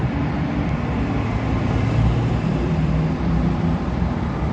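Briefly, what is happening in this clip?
Truck and car traffic heard from inside a car: engines of passing trucks running steadily.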